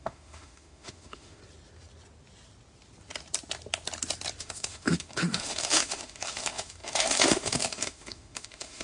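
Cellophane wrapper of a Prizm basketball cello pack being torn open and crinkled, starting about three seconds in and loudest near the end. A few faint clicks come before it.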